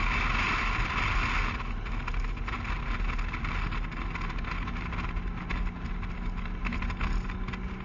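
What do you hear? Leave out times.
BMW 135i's turbocharged straight-six under load on a race track lap, mixed with heavy wind and road rush on an exterior-mounted microphone.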